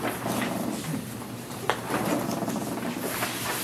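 Paper rustling and small clicks of handouts being handled around a conference table, with one sharper click near the middle, over a steady low room hum.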